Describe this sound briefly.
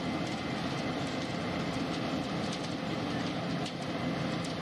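Wirtgen W220 cold milling machine cutting away a 15 cm deep asphalt layer: a steady, loud grinding rumble of the milling drum and diesel engine, with the milled asphalt carried up the conveyor into a tipper truck.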